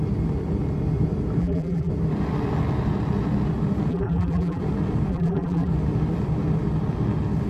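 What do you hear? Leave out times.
Handheld propane torch burning steadily, a constant low rushing, heating a flint point so that rubbed-on wax melts into it.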